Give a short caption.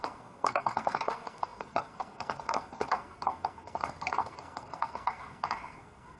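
Paintball gunfire.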